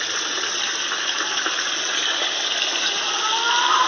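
Steady rush of running water in a backyard aquaponics system, with a faint rising whistle near the end.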